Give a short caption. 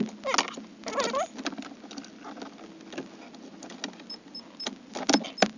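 Fast-forwarded handling of a Honda Fit's plastic dashboard trim and radio unit.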